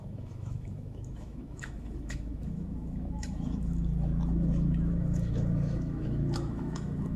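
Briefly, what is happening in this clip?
Close-up eating sounds: rice noodles being slurped and chewed.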